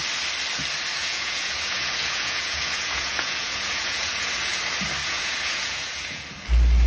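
Oxtail pieces sizzling steadily as they sear in oil and burnt-sugar browning in a pan, fading away near the end.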